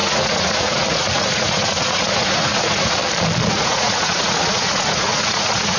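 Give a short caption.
Heavy rain falling steadily: a loud, even hiss of drops on wet ground, rocks and leaves.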